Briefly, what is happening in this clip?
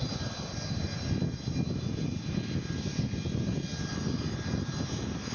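Boeing 737-200's Pratt & Whitney JT8D turbofan engines running at taxi power: a steady loud jet rumble with several high, even whining tones over it.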